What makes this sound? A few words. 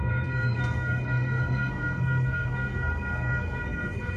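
crossing bell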